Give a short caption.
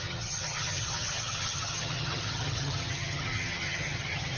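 Farmtrac 60 tractor's three-cylinder diesel engine running steadily under load as it pulls a disc harrow through soil.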